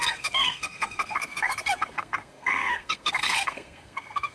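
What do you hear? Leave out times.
Common moorhen calling.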